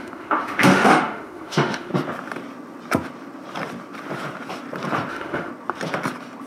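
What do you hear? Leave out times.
Hands working at a GoPro's packaging that is hard to open: scattered clicks, knocks and rustles.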